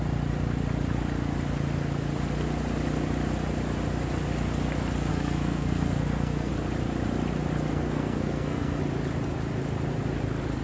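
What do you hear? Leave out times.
Motorcycle engine running steadily at low speed while wading through flood water on a road, with water washing around the wheels.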